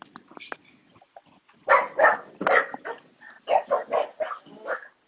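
Pet dog barking repeatedly, a quick run of barks starting about one and a half seconds in, alerting the household to someone arriving.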